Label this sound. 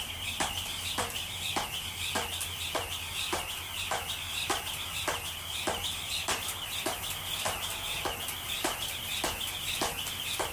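jump rope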